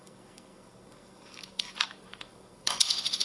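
Plastic parts of a PEM hydrogen water bottle being handled in their box. Light handling noises, then about three seconds in a rapid run of small sharp clicks, about a dozen a second, lasting just over a second.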